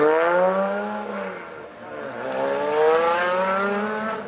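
Supercharged Lotus sports car engine revving hard as the car accelerates away, its pitch rising, easing off about one and a half seconds in, then a second rising pull from about two seconds in.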